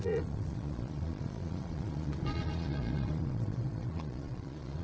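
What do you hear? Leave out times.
Road traffic heard from inside a moving car: a steady low rumble of engine and tyres.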